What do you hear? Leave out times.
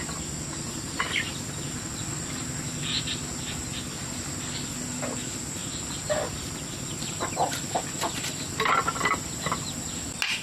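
Hammer striking bamboo stakes.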